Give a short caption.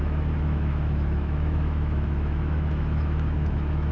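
Side-by-side UTV engine running at a steady cruising speed on a dirt trail, heard from on board: a constant low drone with tyre and trail noise, with no revving or change in pace.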